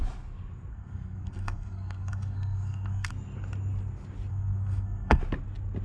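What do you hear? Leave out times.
Axe splitting a maple round.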